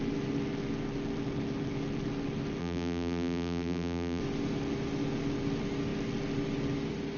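Yak-52's nine-cylinder radial engine running steadily in cruise, heard from inside the cockpit as an even drone with a hiss of airflow. A single short click sounds near the end.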